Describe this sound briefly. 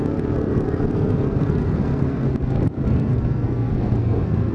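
Motorcycle engine running under way.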